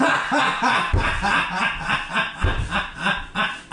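Laughter in quick, short repeated bursts, with two low thumps about a second and two and a half seconds in.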